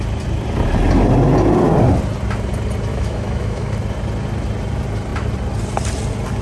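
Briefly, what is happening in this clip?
Off-road 4x4 being driven down a rough track: steady low engine and drivetrain rumble.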